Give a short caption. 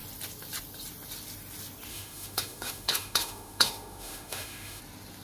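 Metal wok ladle scraping and stirring minced pork in a wok, with scattered light clicks.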